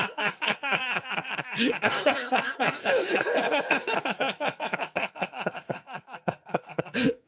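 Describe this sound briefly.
Sustained, hearty laughter from men.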